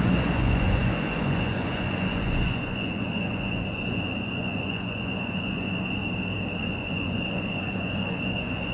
Sound effects > Animals
Cicadas outside my room
This is a recording made on a Samsung Galaxy of the sound of cicadas and street sounds from my room in West Africa at night. There are other sounds like passing cars and a water pump whirring.
africa, cicadas, field-recording, insects, nature, night, night-sounds, Street-sounds, summer, tropical, water-pump, West-Africa